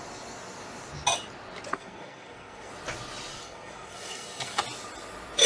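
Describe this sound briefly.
Steady background hiss with several short, sharp clinks or clicks scattered through it.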